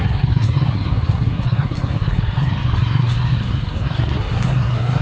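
A vehicle engine running steadily with a low, even drone.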